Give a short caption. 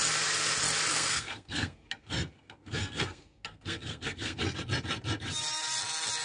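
A few light clicks of handling as a flap disc is fitted to an angle grinder.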